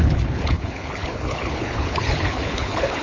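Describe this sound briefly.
Shallow lake water splashing as a wading man bends and grapples with a grass carp caught in his cast net, under steady wind rumble on the microphone.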